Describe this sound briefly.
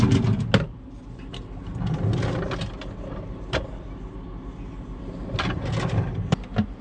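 Wooden kitchen drawers in a campervan being pulled open and pushed shut: low sliding rumbles with sharp knocks and clicks as they stop, several times over.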